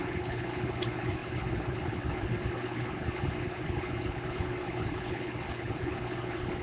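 Electric stand fan running with a steady hum, with a few faint clicks over it.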